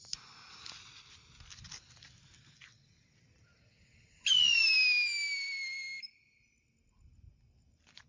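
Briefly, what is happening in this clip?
Two Dragon whistling rockets launched one after the other.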